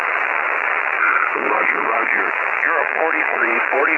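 Ham radio receiver audio on the HF band: a steady hiss of band noise, cut off above about 3 kHz, switches on suddenly as the operator hands over. From about a second in, a distant station's voice comes through the noise.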